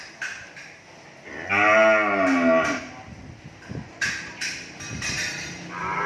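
Cattle mooing: one long moo about two seconds in that rises and falls in pitch, and another starting near the end. A few light knocks fall between the calls.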